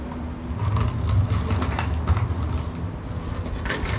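Kick scooter being pushed and ridden over rough asphalt: a low rolling rumble begins about a second in, with many small clicks and rattles from the wheels and deck.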